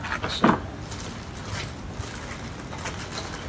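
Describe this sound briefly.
Cardboard box and plastic bag packaging rustling and crinkling in the hands as a small LED video light is pulled out of its box, in short irregular bursts.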